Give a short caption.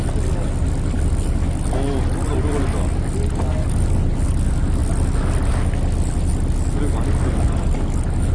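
A boat's engine running steadily, a low even hum, with voices now and then.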